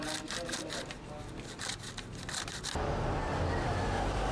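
A quick series of sharp clicks in two clusters, stopping about two and a half seconds in, followed by a steady low background rumble.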